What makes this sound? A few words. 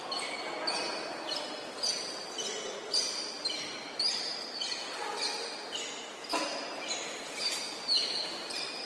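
metal ringing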